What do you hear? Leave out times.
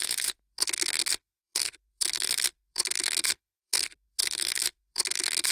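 Poker chips being shuffled by hand: dense bursts of clicking clatter.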